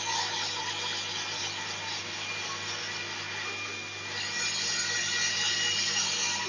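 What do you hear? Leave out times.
Bandsaw fitted with a coarse resaw blade ripping a thin strip off a board.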